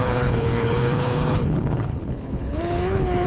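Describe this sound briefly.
A 600cc micro sprint car's motorcycle engine at racing speed, heard from the cockpit. The engine note climbs as the car accelerates.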